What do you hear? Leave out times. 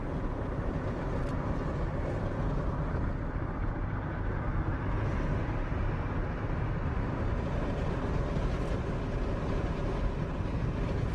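Steady low rushing noise heard from inside a car in a thunderstorm: wind and road noise, with a few faint taps.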